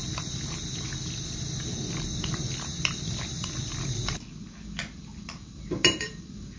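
Hands squishing and turning raw chicken pieces with spices in a glass bowl: soft wet squelching with many small ticks, ending about four seconds in. A sharp clink with a brief ring comes near the end.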